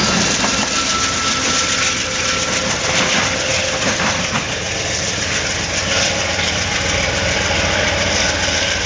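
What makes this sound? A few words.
train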